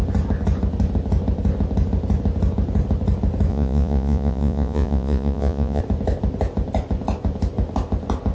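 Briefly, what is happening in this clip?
No-input feedback from a Behringer MX602 mixer, its outputs patched back into its inputs, pulsing in a fast steady rhythm of low, clicky throbs.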